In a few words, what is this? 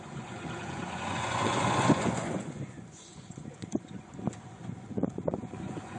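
truck engine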